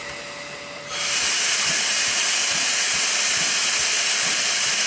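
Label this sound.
steam locomotive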